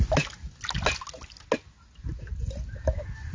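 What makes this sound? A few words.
coconut cracking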